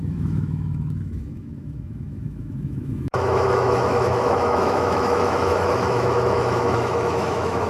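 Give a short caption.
A line of touring motorcycles, Harley-Davidson V-twins among them, rumbling past at low speed one after another.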